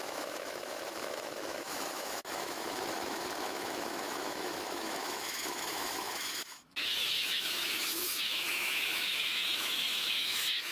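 Milling machine running an end mill through a slot cut in a steel tool-post block, a steady cutting noise. After a break about halfway, a vacuum cleaner sucks up the swarf with a steady hiss, and its motor pitch starts to fall at the very end as it is switched off.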